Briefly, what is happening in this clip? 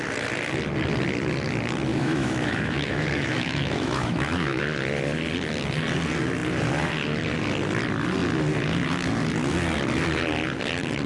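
Engines of several off-road motorcycles racing across sand dunes, running and revving at once in a continuous buzz whose pitch rises and falls.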